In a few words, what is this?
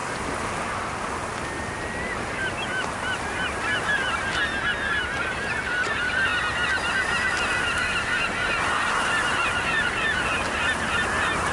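seabird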